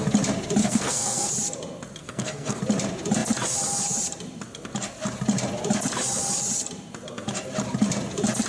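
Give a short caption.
J.A.M. CPR ZERO ST WP automatic wire cut-strip-crimp machine running through its cycle.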